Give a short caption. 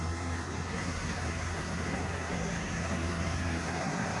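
Kubota DC-70G combine harvester's diesel engine running steadily as the machine works across a muddy, flooded rice paddy, a continuous low hum with small swells in level.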